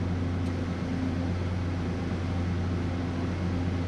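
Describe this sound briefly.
Diesel train engine running at a steady idle, a constant low drone.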